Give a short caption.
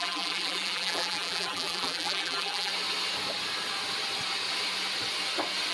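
Large vertical band saw running and cutting a log of dry wood into boards: a steady loud hiss of the blade in the wood over a constant low motor hum, with a few faint knocks.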